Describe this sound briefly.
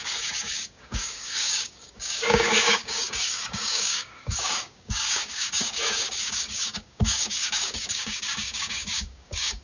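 Dye pad rubbing across the wooden top of an acoustic guitar: a faint rubbing hiss in short strokes that keep breaking off and starting again.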